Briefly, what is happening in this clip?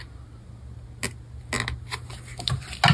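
Scissors trimming a paper cut-out: scattered quiet snips and clicks.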